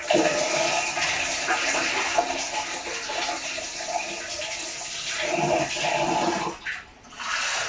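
Kitchen tap running steadily, filling a cup with water. It stops about six and a half seconds in, then runs again briefly near the end.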